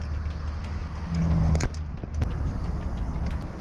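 Motorcycle engine idling in a steady low rumble, with road traffic and a few sharp knocks, the loudest about two seconds in.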